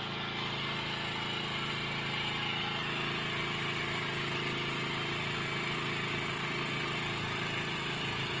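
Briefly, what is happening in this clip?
An engine running steadily, a constant mechanical drone with an even, unchanging pitch.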